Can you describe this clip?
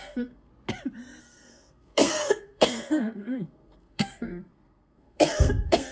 coughing on coffee
Right before recording a long, spooky exhale into my coffee cup, a little bit of coffee went down the wrong tube... but I'm okay :)
coughing, hack, hacking